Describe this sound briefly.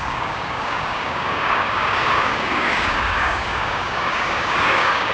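Jet airliner engines running as airliners fly low over the runway: first an Airbus A380's four jet engines in a steady roar.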